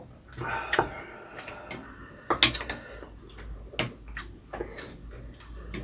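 Wooden spoons and chopsticks tapping and scraping against ceramic bowls of beef rib soup, a few sharp clicks with the loudest a little before two and a half seconds in, along with soft sounds of soup being sipped from the spoon.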